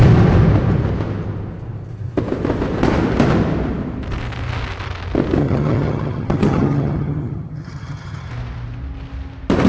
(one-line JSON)
{"title": "Maribor, Slovenia - stars falling", "date": "2015-07-12 00:02:00", "description": "fireworks, saturday night", "latitude": "46.56", "longitude": "15.65", "altitude": "269", "timezone": "Europe/Ljubljana"}